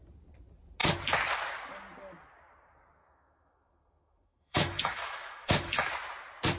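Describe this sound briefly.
Four shots from a scoped rifle.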